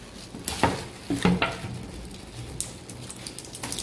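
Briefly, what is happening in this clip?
Plastic shrink-wrap on a canvas board crinkling and rustling as it is cut with scissors and pulled off, with scattered sharp snaps and clicks.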